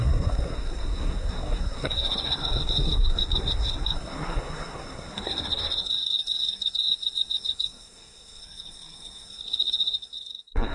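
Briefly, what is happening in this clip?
Outdoor night ambience: insects trilling in repeated pulsed bursts over a steady faint high whine.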